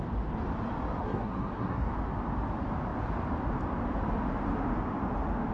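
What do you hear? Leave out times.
Steady rumble of vehicle noise.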